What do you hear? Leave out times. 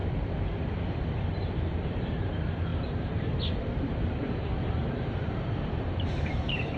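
Outdoor ambience: a steady low rumble, with the faint rising and falling wail of a distant siren over it, and a few short bird chirps.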